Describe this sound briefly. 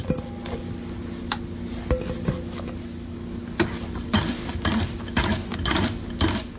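Wire whisk stirring a thick cream-cheese and cream mixture in a glass bowl, its wires clicking against the glass in quick runs of taps with pauses between.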